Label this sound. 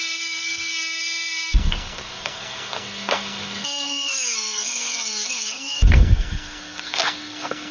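band saw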